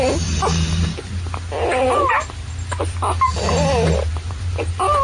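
Newborn puppies squeaking and whimpering while they nurse: a series of short, wavering high cries about once a second, over a low steady hum.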